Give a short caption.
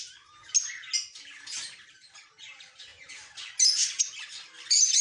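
Caged lovebirds chirping and squawking in rapid, overlapping high calls, with the flock sound changing abruptly several times.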